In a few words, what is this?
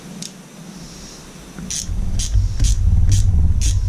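ratchet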